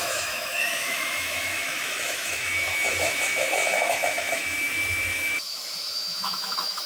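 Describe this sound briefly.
Electric hand mixer running at medium speed.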